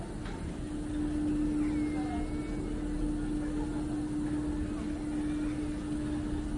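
Steady mechanical hum at one fixed pitch over a low rumble, as from a running lift or vehicle drive.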